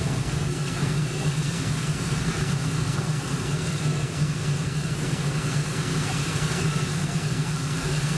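Steady low drone of a car's engine and tyres on a paved road, heard from inside the cabin while driving at an even speed.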